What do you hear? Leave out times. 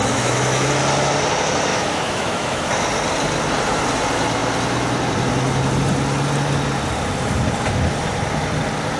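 Heavy diesel truck-and-trailer units driving past and pulling away.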